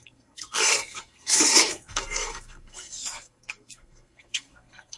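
Noodles and broth of jjamppong, a spicy seafood noodle soup, being slurped in two short slurps about a second and one and a half seconds in, followed by softer chewing and mouth noises with small clicks.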